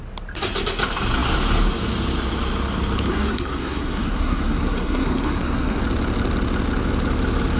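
Diesel engine of an Alexander Dennis Enviro400 double-decker bus on a Dennis Trident chassis starting about half a second in. It catches suddenly, swells for about a second, then settles into a steady idle.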